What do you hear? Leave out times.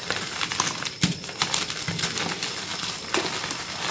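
Reformed gym chalk (powdered chalk pressed into large molded blocks) crushed and crumbled by hand over loose chalk powder: continuous dry, crunchy crumbling full of small cracks.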